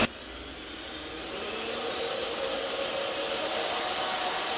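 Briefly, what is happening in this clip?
Handheld electric paddle mixer running unloaded with a homemade steel mixing paddle over a metre long.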